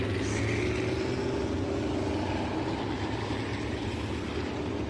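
Sprint car engines running slowly and steadily, a loud even drone that drifts a little in pitch, as the cars circulate under caution.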